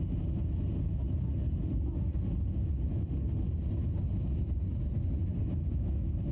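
Steady, loud cabin noise of a Boeing 767-300ER on landing approach: the low rumble of engines and airflow heard from inside the cabin at a window seat.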